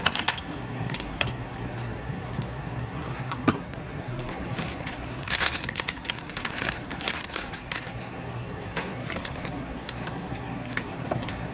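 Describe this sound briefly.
Gloved hands handling snack toppings on a crepe in a paper cone: scattered light clicks and taps, with short bursts of rustling, over a steady low hum.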